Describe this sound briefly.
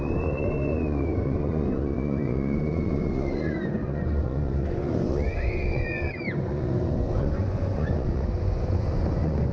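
Funfair ride in motion heard from on board: a loud, steady rumble.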